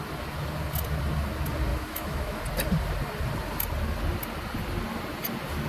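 A steady low hum with a rushing noise behind it, and faint sharp ticks scattered irregularly through it as a pointed metal tool scratches designs into a lacquered wooden piece.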